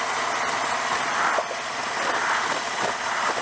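Cruiser motorcycle riding at road speed: its engine runs steadily under a constant rush of wind on the microphone.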